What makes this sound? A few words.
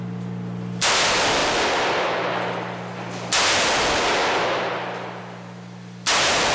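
pistol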